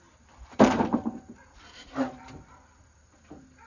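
Poplar edging strip knocking and clattering against a steel sawmill bed as it is handled: one loud clatter of quick knocks about a second in, then a few lighter knocks.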